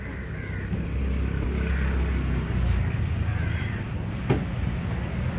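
Low, steady rumble of a motor vehicle engine running close by, swelling in the middle, with a sharp knock about four and a half seconds in.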